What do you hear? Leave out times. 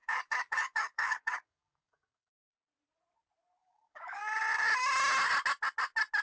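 Jungle fowl hen calling.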